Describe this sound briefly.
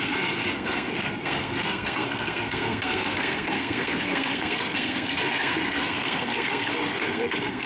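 A vehicle engine idling steadily, with voices in the background.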